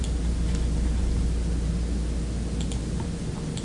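Several faint computer mouse clicks, two close together near the end, over a low steady hum.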